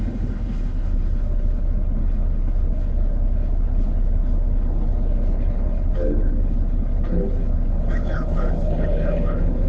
here comes the train! what luck! we're very close, it gets, very loud...headphone wearers! proposal to turn down the volume! then we drive thirty five feet to where we were headed and do what we planned on doing. eka sneezing at 5:08..... much freeway traffic noises ...post malone...selah.